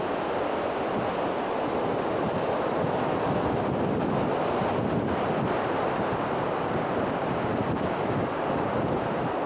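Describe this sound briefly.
Heavy surf from a rough sea breaking on a beach: a steady wash of noise that swells louder now and then as big waves break, with wind on the microphone.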